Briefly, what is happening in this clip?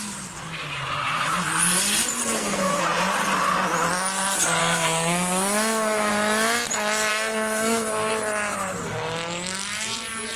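Drift car engine revving hard, its pitch rising and falling over and over with the throttle as the car slides sideways, with the rear tyres screeching and smoking.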